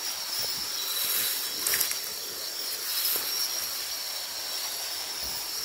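Night insects trilling steadily at a high pitch over a faint even hiss, with a light click about two seconds in.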